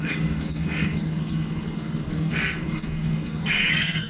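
A white-tailed deer blowing, a short whooshing snort of alarm, loudest about four seconds in, which the hunter takes for a buck rather than a doe. Under it, a high chirping repeats about twice a second.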